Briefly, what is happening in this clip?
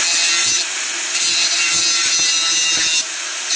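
Power grinder cleaning bare metal pipe back for welding.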